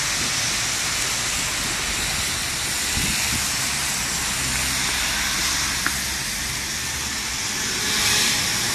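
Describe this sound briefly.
Road traffic passing at a tram stop.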